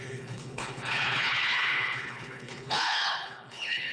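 Scarlet macaw squawking twice: a long call starting about a second in, then a shorter one that starts suddenly about three seconds in.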